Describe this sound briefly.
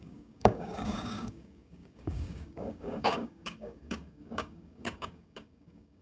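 A mixing tool scraping and knocking against a plastic bowl while stirring thick, foamy fluffy slime made of glue, shaving cream and Tide.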